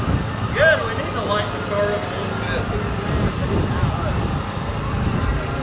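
People talking indistinctly in the background over a steady low rumble, with one short voiced call about half a second in.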